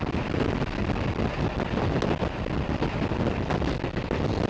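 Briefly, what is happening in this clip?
Wind noise buffeting the microphone over the steady drone of a motorcycle's engine and tyres at motorway speed.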